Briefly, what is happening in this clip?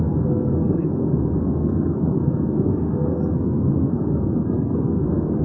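Steady roar of a jet airliner's engines and airflow heard inside the cabin in flight, even and unchanging throughout.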